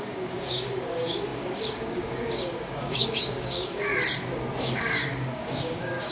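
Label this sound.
sparrow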